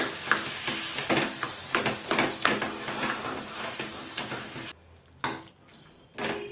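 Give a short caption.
Boiled elephant foot yam and bachali (Malabar spinach) greens hitting hot oil tempering in an aluminium pressure-cooker pan: a loud sizzle that slowly fades.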